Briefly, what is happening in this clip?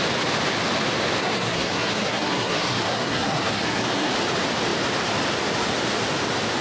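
Sea surf breaking and washing over a rocky shore.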